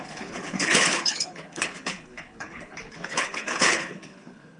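Metal folding-bed frame rattling and clanking as it is handled, with a short metallic ring about a second in. There are two louder scraping rushes, about a second in and near four seconds.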